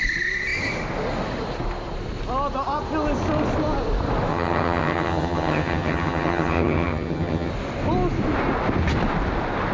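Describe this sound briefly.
Electric go-kart running at speed, heard from a camera on the kart: a steady rumble with wind on the microphone, and a few short high squeals through the corners.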